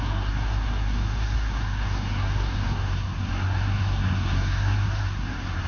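Isuzu ten-wheel dump truck's diesel engine idling with a steady low hum.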